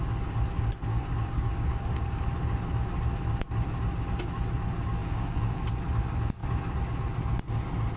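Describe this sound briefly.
Diesel locomotive idling with a steady low rumble and a steady hum, broken by about ten sharp ticks at uneven intervals.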